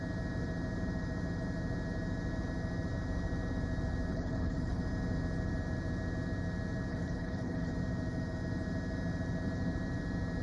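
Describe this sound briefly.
Steady drone of a news helicopter heard on its raw aerial camera feed: an even low rumble with several constant tones above it, unchanging throughout.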